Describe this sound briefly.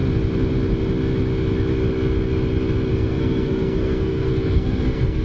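Taotao Zummer scooter's small four-stroke engine running steadily at cruising speed.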